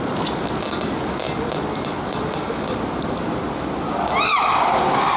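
Two short animal calls near the end, each sliding down in pitch like a wail, over a faint background with a few light clicks.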